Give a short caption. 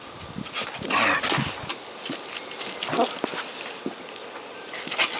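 Two Border collies, an adult and a puppy, play-fighting: short dog vocal noises.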